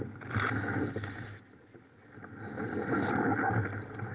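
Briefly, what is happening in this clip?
Kayak paddle strokes splashing, with reed stems brushing and scraping along the burlap- and reed-covered kayak as it is pushed through marsh grass.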